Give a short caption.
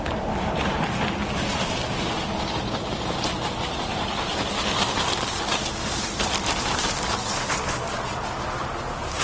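Heavy truck engine running steadily at idle.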